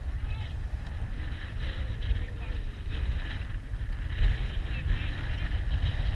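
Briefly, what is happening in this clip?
Wind buffeting the microphone of a camera mounted on a moving rowing shell: a steady low rumble.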